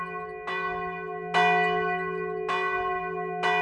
Rue du 13 Août, Tourouvre au Perche, France - Tourouvre au Perche - Église St-Aubin
Tourouvre au Perche (Orne)
Église St-Aubin
Volée cloche 3